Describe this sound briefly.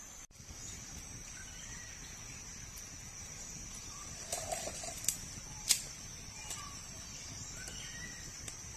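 Steady high-pitched trill of insects.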